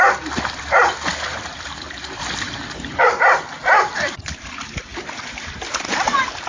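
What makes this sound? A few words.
dog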